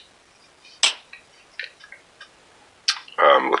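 Case Slimline Trapper single-blade slipjoint pocketknife blade snapping into place with one sharp click about a second in. Fainter small clicks of the knife being handled come before and after it.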